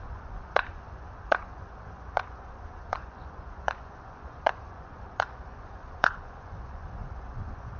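A series of nine sharp ticks at an even beat, about three-quarters of a second apart, that stop shortly before the end, over a low steady rumble.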